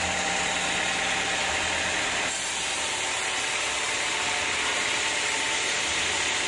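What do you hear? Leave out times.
Band sawmill running and its blade sawing lengthwise through a teak log, a loud steady mechanical whine and rasp with a constant hum underneath.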